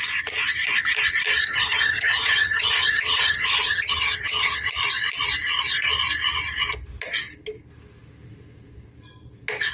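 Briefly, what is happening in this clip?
Metal spoon stirring and scraping around a ceramic bowl, mixing peanut butter, sweetened condensed milk and water into a sauce. It starts with a long stretch of fast scraping.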